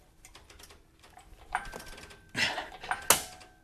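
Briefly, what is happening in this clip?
Engine hoist being pumped against a stuck car seat: scattered metallic clinks and creaks from the hoist and its taut chain, with a few short squeaks, as the strain starts to lift the car off its tires.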